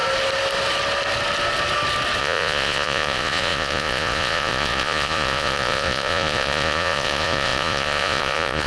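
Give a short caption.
BMW motorcycle engine running at steady highway speed, its note drifting a little with the throttle, under loud steady wind and wet-road noise on the bike-mounted microphone.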